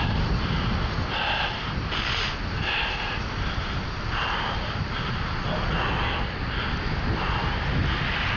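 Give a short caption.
Wind rushing over the microphone of a bicycle-mounted camera during a ride on a paved trail.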